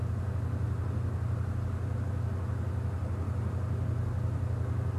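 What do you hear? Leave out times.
Steady low hum, unchanging throughout, with nothing else standing out.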